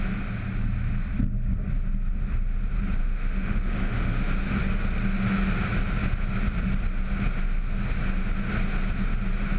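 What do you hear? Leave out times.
VW Tiguan driving at steady speed, heard through a hood-mounted camera: a constant low drone of engine and tyres under rushing wind noise on the microphone.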